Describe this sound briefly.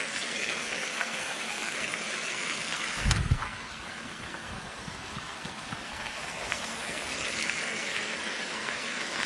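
Steady splashing of a pond's aerator fountain, a continuous even rush of falling water. A few short knocks come through it.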